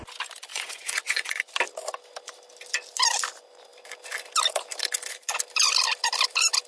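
Light irregular clicks and plastic rustling of network cables being handled and plugged in at a router, over a faint steady hum.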